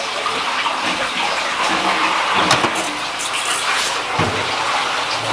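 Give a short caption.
Water running steadily from a kitchen tap, with a few short knocks and clinks now and then.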